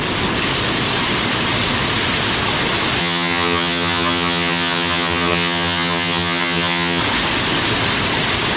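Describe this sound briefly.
Steady rushing of a small mountain stream cascading over rocks in a low waterfall close by.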